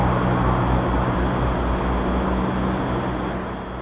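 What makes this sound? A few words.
motor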